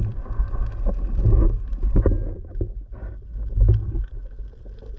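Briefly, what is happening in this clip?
Muffled underwater sound picked up by a diving camera: a steady low water rumble with gurgling and scattered knocks.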